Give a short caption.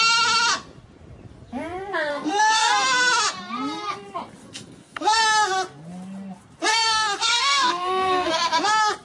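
Young goats (kids) bleating again and again, about ten calls in all, some overlapping.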